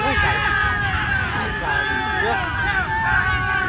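Several voices talking and calling out at once, indistinct, from players and onlookers at an outdoor soccer match.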